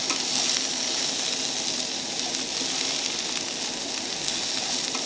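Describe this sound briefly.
Tomato slices sizzling and frying in a small pan on a portable gas stove, stirred with chopsticks that click against the pan.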